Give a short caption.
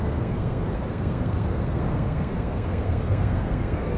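Wind buffeting the microphone as a steady low rumble, over the continuous wash of surf breaking on the beach.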